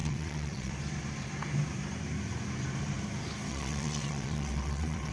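Steady low engine hum of slow street driving, heard from inside a car's cabin, close behind a diesel tanker truck.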